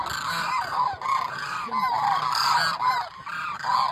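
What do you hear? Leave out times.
A large flock of cranes calling overhead: many overlapping calls in a dense, constant chorus.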